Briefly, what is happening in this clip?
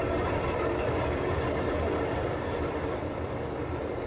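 Old NuTone ceiling exhaust fan running on a cheap replacement motor: a steady motor hum with the rush of air through the blower.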